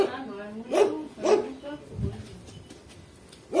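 A dog barking angrily at other dogs that have come around: about four short barks in the first two seconds or so, roughly half a second apart.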